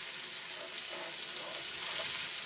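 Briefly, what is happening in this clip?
Chopped onions dropped into hot oil in a frying pan, sizzling steadily from the moment they land.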